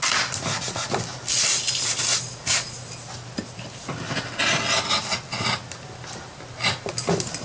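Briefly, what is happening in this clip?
Patterned paper rustling and rubbing against a cutting mat as it is handled and pressed down by hand, with scattered light taps.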